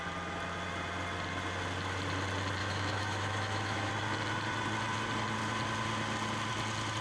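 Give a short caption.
Motorcycle engine running steadily while riding.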